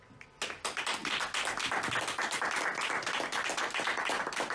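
Audience applause, many people clapping at once, starting suddenly about half a second in.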